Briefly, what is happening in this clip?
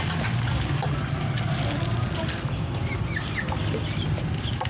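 Hands rubbing marinade into a whole raw chicken in a steel bowl: soft wet squelching with a few sharp clicks, over a steady low hum.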